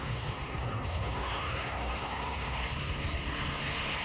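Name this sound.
fire truck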